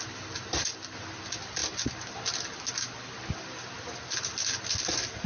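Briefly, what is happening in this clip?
A stickerless 3x3 speed cube being turned by hand: quick clusters of clicking and clacking as the layers snap round, with short pauses between the bursts.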